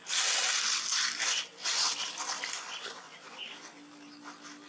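Plastic bag rustling and crinkling in a hand: a loud crinkle in the first second, then softer scratchy rustles that fade out a couple of seconds later.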